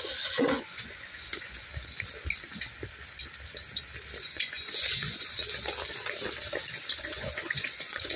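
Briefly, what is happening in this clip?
Battered fritters deep-frying in hot oil, a steady sizzle full of small pops and crackles.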